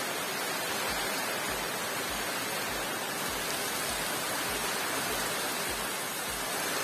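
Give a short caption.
Heavy rain falling steadily.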